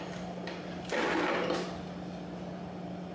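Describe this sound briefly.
Hard plastic parts of a Cuisinart slow juicer knocking and clattering as they are handled and fitted onto the motor base.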